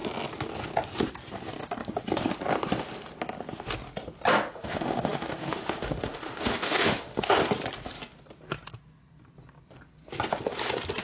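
A cardboard shipping box is being cut open with a knife and its flaps pulled apart, with scraping, tearing and cardboard rubbing. After a brief pause near the end, crumpled packing paper inside crinkles loudly.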